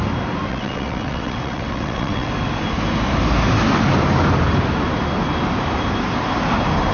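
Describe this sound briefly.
Road traffic: vehicles passing one after another, the noise swelling and fading several times.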